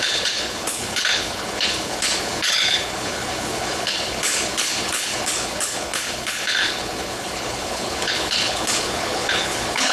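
Blacksmith's hammer striking red-hot steel on an anvil in irregular blows, each with a short metallic ring, with brief pauses between runs of strikes. The blows are flattening the offset jaw of a pair of tongs being forged.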